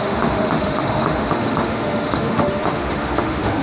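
Kitchen knife chopping tomato on a plastic cutting board: a steady run of sharp taps as the blade strikes the board, about three or four a second.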